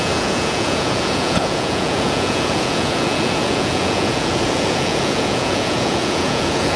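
Steady rush of flowing river water around wading anglers, an even, unbroken noise at a constant level.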